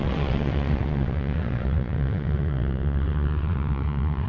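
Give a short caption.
Jet airliner taking off at full thrust.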